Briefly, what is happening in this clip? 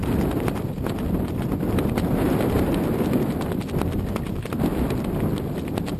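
Steady wind rumble on the microphone over choppy, lapping water.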